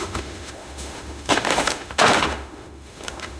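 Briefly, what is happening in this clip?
Paper and plastic packaging crinkling and rustling as a parcel of clothes is opened and handled by hand.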